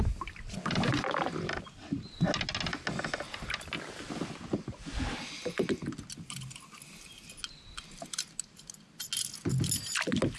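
A freshly caught pike being landed and unhooked: irregular water splashes and knocks with many short clicks and clinks, busiest near the start, about a second in, and again near the end.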